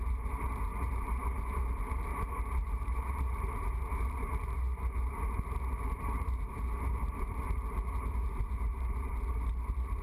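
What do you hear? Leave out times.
Steady wind rush and road rumble on a bicycle-mounted camera during a fast descent, a loud unbroken roar heavy in the deep buffeting, with a constant hum over it.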